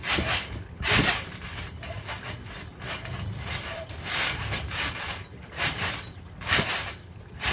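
Garden trampoline being bounced on: the mat and springs make a rustling, creaking burst with each bounce, about once a second. The bounces are weaker for a few seconds in the middle.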